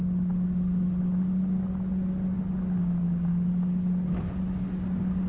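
Jet boat engine running under way at a steady speed, a constant drone, with wind noise on the microphone.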